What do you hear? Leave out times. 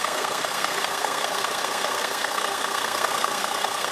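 A large highway coach's 13-litre straight-six turbodiesel idling steadily, heard close at the open engine bay, with a steady high whine over the engine note.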